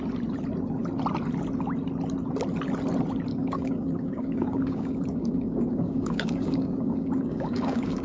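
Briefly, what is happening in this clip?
Kayak paddle strokes.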